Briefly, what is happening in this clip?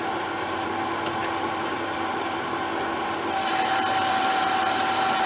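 Metal lathe taking a dry turning cut on a mild steel workpiece: a steady whine with a hissing cutting noise.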